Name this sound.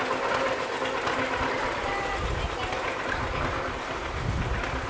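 tractor engine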